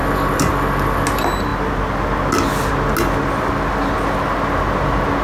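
A few sharp, scattered pops of the last corn kernels bursting inside a covered frying pan, about a second apart, the loudest about halfway through, over a steady faint hum.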